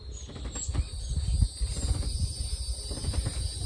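Steady high-pitched insect chorus from the woods, with an irregular low rumble underneath.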